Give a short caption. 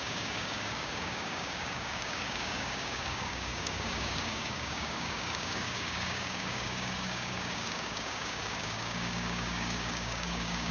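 Heavy rain falling steadily on roofs and trees.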